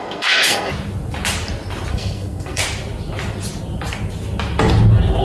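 Two short sharp whooshes near the start, then the low rumble of a handheld camera being carried along with small footstep clicks. A thump comes about four and a half seconds in, followed by faint television sound from a football broadcast.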